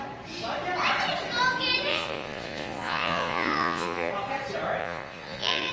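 Children playing and calling out, with several high voices overlapping throughout.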